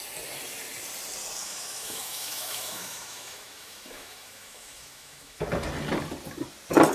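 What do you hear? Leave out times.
Chicken strips sizzling on an oiled, Teflon-coated electric grill.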